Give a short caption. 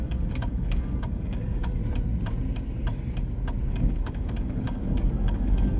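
Campervan driving, heard from inside the cab: a steady low engine and road rumble.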